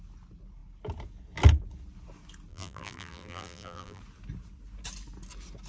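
Aluminium foil wrapper around a burrito crinkling and rustling as it is handled, densest near the end. A single loud thump about one and a half seconds in, with a softer knock just before it.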